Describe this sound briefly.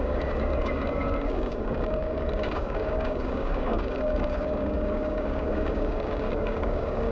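Nissan Skyline R31 race car's engine heard from inside the cabin at full racing pace, loud and continuous, its pitch repeatedly climbing and dropping back at gear changes.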